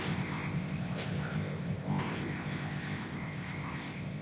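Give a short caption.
A steady motor hum, like an idling engine, with faint voices in the background.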